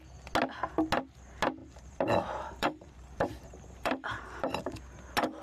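A knife striking garlic cloves on a thick wooden chopping board: sharp knocks about every half second, with brief rustling of garlic skins between some strokes.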